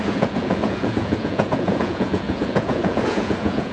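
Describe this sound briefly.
Coal cars of a long freight train rolling past at close range: a steady rumble of steel wheels on rail with a continuous clickety-clack of wheels striking the rail joints and crossing.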